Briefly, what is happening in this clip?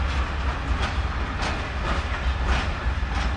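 Freight train of wagons hauled by a diesel locomotive rolling past: a steady clickety-clack of wheels over rail joints over a low engine rumble.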